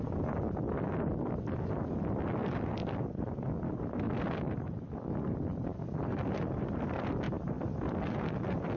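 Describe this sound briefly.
Heavy wind buffeting on a phone microphone filmed from a moving vehicle, mixed with road noise.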